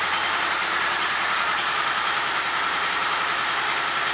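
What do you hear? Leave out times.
2004 Suzuki Marauder 800's V-twin engine idling steadily, just after being started.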